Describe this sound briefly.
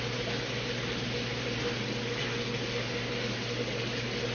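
Water running steadily into an indoor pond, with a constant pump hum underneath.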